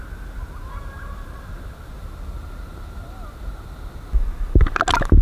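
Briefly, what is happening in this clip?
River water sloshing and lapping against a camera held at the surface, over a steady low rumble.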